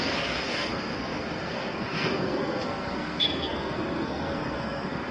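Diesel engines of a Volvo crawler excavator and a wheel loader working together, a steady rumble as the excavator raises its boom and the loader drives forward. There is a short sharp sound about three seconds in.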